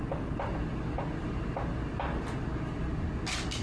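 Chalk tapping on a blackboard while writing: a run of short, soft ticks, then a couple of sharper clicks near the end, over a steady low room hum.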